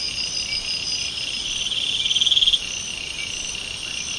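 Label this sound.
crickets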